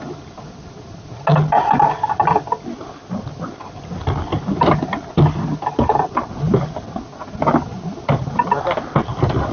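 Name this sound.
knocking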